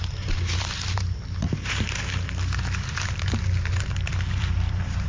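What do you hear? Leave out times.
Footsteps pushing through dense forest undergrowth and leaf litter.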